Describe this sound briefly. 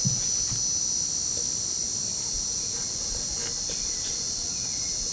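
Steady high-pitched chorus of insects chirring without a break.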